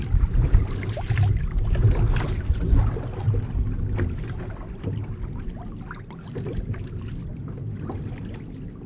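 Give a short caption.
Paddle strokes splashing and water rushing along the hull of a one-person outrigger canoe under way, over a low rumble of wind and water on the microphone.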